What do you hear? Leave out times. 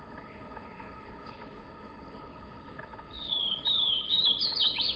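Swainson's warbler singing.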